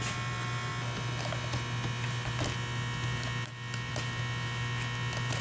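Steady electrical hum, even in level, with a few faint short clicks and taps scattered through it.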